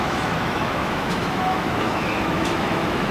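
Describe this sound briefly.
Steady rumble of passing vehicles in an urban setting, with faint pitched tones coming and going.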